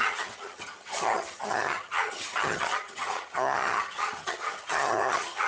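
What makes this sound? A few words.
dog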